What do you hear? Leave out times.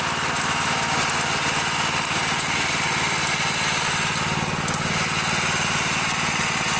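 Merry Tiller's small gasoline engine running steadily while its tines work through garden soil.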